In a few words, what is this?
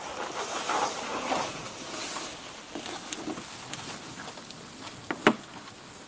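footsteps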